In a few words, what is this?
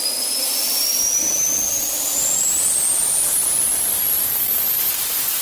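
gas turbine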